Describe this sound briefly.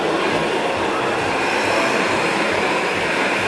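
Steady mechanical running noise of radio-controlled model trucks, even and unbroken.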